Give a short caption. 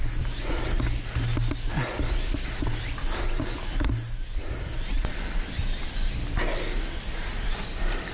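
Mountain bike going over a rocky forest trail.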